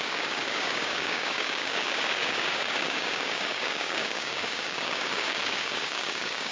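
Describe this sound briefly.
Heavy monsoon rain pouring steadily onto flooded fields, standing water and a wet road.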